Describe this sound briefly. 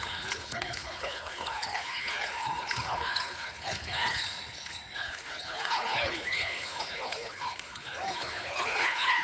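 A basketball being dribbled on a hardwood court, with sneakers squeaking as players run and cut, and voices of players and coaches calling out over the play.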